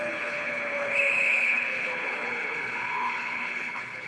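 A steady high-pitched tone held for about four seconds, swelling briefly about a second in, over arena background noise.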